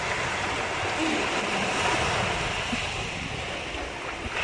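Small waves washing up onto a pebbly beach, with wind rumbling on the microphone; one wave breaks louder near the end.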